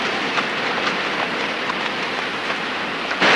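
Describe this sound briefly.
The rumble of a large explosion dying away.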